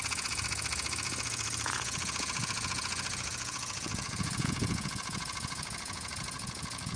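Small homemade model steam engine running, a fast, even beat of steam pulses over a steady hiss, with one sharp click about two seconds in.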